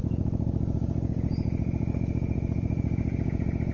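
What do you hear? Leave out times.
Cruiser motorcycle engine running at low speed.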